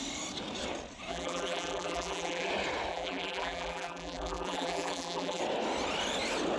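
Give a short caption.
Arrma Kraton EXB RC truck driving in bursts on 4S, its Castle 1717 brushless motor and drivetrain whining up and down in pitch with the throttle.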